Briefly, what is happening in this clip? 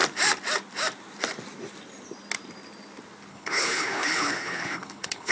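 Electric drill whirring in bursts.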